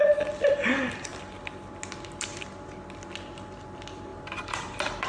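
An instant-noodle cup and its plastic seasoning sachet being handled, with several sharp crinkles and clicks near the end over a steady low hum. A couple of brief laughing voice sounds come about half a second in.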